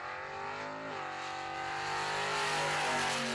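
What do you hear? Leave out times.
Drag-racing vehicle accelerating hard down the strip.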